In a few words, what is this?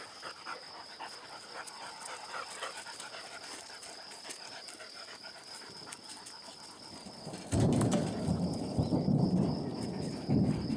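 dog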